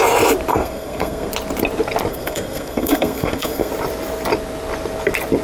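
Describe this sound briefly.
Close-up mouth sounds of a man chewing a bite of sauced, breaded chicken cutlet: soft wet clicks and smacks scattered throughout.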